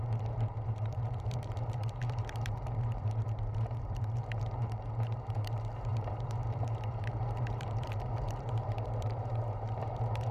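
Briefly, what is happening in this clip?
Bicycle ride in heavy rain heard from a handlebar-mounted GoPro Hero 4: a loud, steady low rumble of road vibration, tyre hiss on wet pavement, and frequent sharp ticks of raindrops striking the camera.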